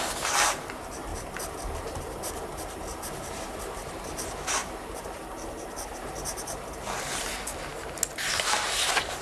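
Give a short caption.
Pen scratching across notebook paper in short bursts of writing with pauses between them.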